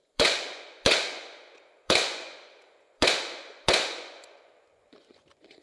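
Five gunshots fired at uneven intervals over about three and a half seconds, each trailing off in an echo that lasts about a second. Faint scuffs near the end.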